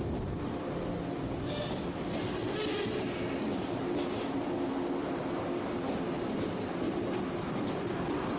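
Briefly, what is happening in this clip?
JR East 485-series electric limited express pulling into a station platform and slowing, with its wheels squealing.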